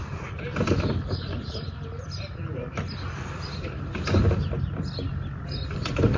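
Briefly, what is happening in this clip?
Birds chirping over a low outdoor rumble.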